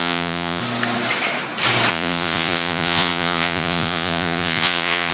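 Garage door opener running, raising a sectional garage door along its tracks: a steady motor hum with rolling, rattling noise over it, dipping briefly about one and a half seconds in.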